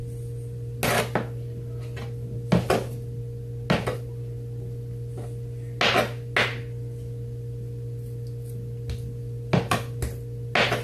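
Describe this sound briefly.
Kitchen knife cutting blocks of Velveeta cheese into cubes and knocking down onto a plastic cutting board: short sharp knocks at irregular intervals, some in quick pairs, over a steady low hum.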